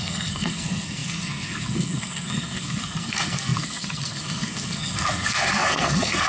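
Shallow pond water splashing and sloshing as a woman wades and grabs in it with her hands, irregular and louder from about four and a half seconds in, over a steady low rumble.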